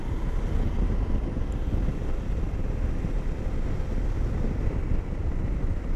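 Steady wind rush and road noise from riding a Suzuki V-Strom 800 DE motorcycle, with its parallel-twin engine running at an even pace.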